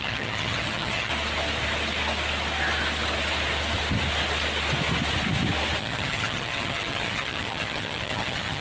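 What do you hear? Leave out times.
Heavy rain falling steadily on broad banana leaves and open water, over a faint steady low hum.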